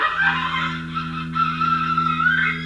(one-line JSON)
{"title": "private concert, nov 22, 2007 - Köln, private concert, nov 22, 2007", "description": "excerpt from a private concert. playing: dirk raulf, sax - thomas heberer, tp - matthias muche, trb", "latitude": "50.94", "longitude": "6.94", "altitude": "57", "timezone": "GMT+1"}